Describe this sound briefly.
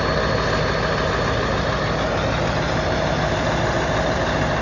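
Scania R144 truck's V8 diesel engine running steadily while its loader crane is worked hydraulically, the boom lowering and lifting.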